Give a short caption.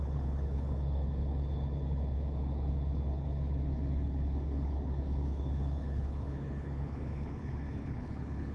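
Ultralight aircraft's engine and propeller running steadily in flight, heard from inside the cockpit as a loud, even drone.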